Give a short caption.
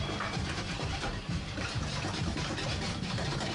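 A utensil stirring and scraping in a plastic mixing bowl, a quick, irregular run of small scrapes and taps, as flour is worked a little at a time into milk and eggs to make a lump-free pancake batter.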